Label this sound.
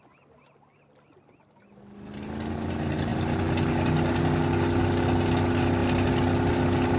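motorboat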